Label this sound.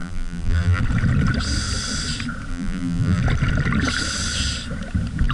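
scuba regulator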